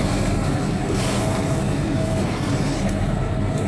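A silicone spatula stirring and scraping a thick egg and eggplant mixture in a pot, over a steady low drone with a faint constant whine.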